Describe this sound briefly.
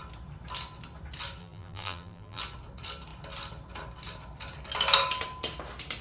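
Metal clicks from hand-tool work.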